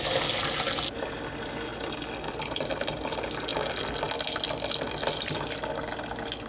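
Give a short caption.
Fish broth pouring from a pot through a small metal strainer into a pot in a sink.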